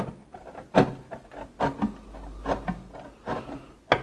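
Hand tin snips cutting through a sheet-metal gutter: a series of short sharp snips, about one a second, as the blades close stroke by stroke along the cut line.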